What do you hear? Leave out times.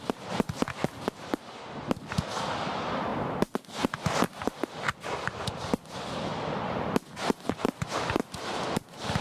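Fireworks display being fired at close range: a dense, unbroken run of sharp bangs and crackles, with a noisy rush between them.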